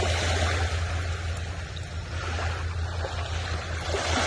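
Small waves washing on a beach: an even hiss, swelling slightly near the end, over a steady low hum.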